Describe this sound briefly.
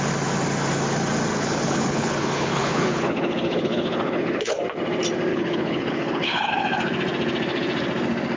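Portable band sawmill's small gasoline engine running steadily. It comes in several short stretches that change abruptly in pitch and loudness from one to the next.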